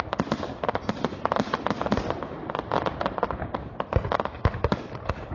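Aerial fireworks bursting in quick succession: a dense, irregular string of bangs and crackles that thins a little near the end.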